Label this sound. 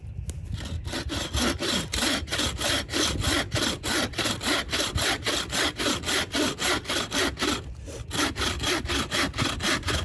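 bucksaw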